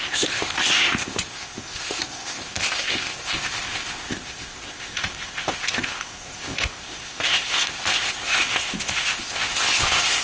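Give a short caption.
Fern fronds and undergrowth rustling and swishing as edible fern shoots are picked by hand, with frequent sharp snaps of stems being broken off.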